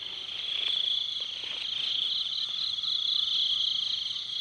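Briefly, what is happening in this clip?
A steady, high-pitched chorus of night insects chirring.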